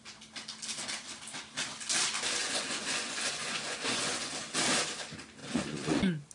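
Dining-room background noise with a few sharp knocks of tableware, and a brief voice near the end.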